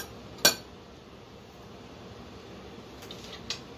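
A metal utensil clinking against a dish: a soft click, then a sharp clink about half a second in, and a couple of faint clicks near the end.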